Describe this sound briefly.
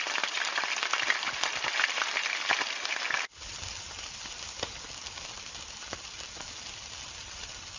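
Food sizzling and crackling in hot oil in a wok, a dense spatter of tiny pops.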